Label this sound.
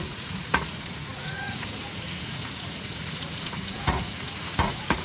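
sizzling food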